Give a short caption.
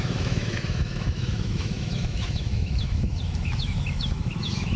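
Massey Ferguson tractor's diesel engine running steadily, heard close to the ground.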